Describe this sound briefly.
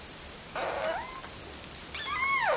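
Newborn puppies crying.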